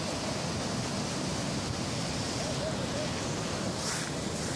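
Sea surf breaking and washing up the shore, a steady rushing noise mixed with wind buffeting the microphone, with a brief louder hiss about four seconds in.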